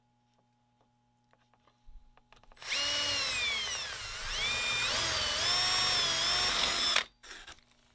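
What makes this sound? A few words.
drill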